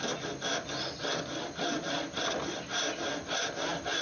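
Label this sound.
hand saw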